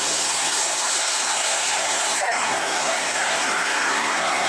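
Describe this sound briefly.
Steady rushing of wind on the microphone high up on a Ferris wheel, mixed with indistinct far-off voices from the amusement rides below.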